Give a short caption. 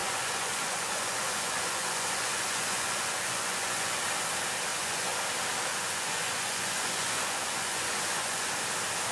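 Water from a broken underground water main jetting up out of a hole in the street and falling back as spray: a steady rushing hiss.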